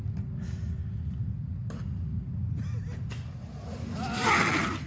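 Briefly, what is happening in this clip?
A skateboard clacking and slapping on concrete during stair-trick attempts and a fall: several sharp knocks over a steady low rumble.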